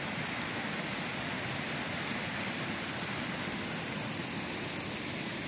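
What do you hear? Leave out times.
Creek running high, rushing over flat rock ledges and spilling down small cascades: a loud, steady rush of water.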